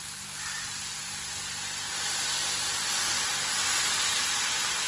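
Red amaranth greens sizzling in a hot kadhai as a little water is poured over them; about two seconds in the sizzle swells into a louder, steady steaming hiss.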